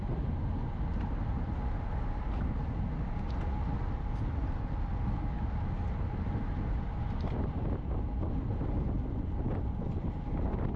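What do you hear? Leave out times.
Loud, steady wind noise buffeting the microphone of a camera on a moving racing bicycle, with a constant high hum running through it.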